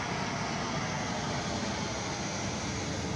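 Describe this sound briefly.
Jet engines of a taxiing Airbus A350 passing close by: a steady loud rush and whine whose tone sweeps as the aircraft goes past.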